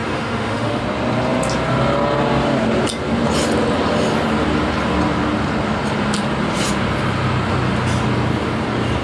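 Steady background engine hum, like road traffic, with a motor whose pitch bends up and down around two to three seconds in. A few short sharp clicks are scattered over it.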